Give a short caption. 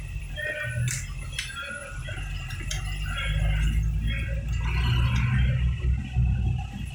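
Low rumble of a car's engine and tyres heard from inside the cabin while driving slowly.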